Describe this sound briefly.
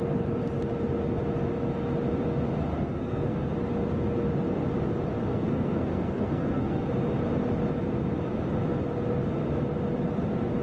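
Cabin noise inside an Airbus A320-214 in flight: a steady rush of airflow and the hum of the wing-mounted CFM56-5B turbofan engine.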